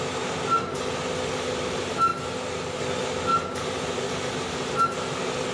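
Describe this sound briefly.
Wide-format sublimation inkjet printer printing.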